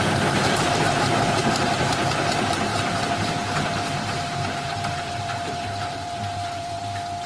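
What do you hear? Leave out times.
Siemens Siwamat 285 washing machine's drum motor spinning the drum up briefly.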